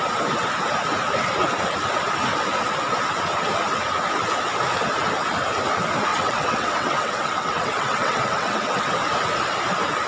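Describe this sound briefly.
River rapids rushing steadily over rocks, with a steady high tone running through the noise.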